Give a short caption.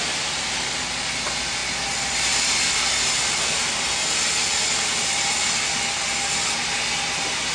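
Sawmill band saw running and cutting lengthwise through a timber beam: a steady hiss of sawing over the machine's hum.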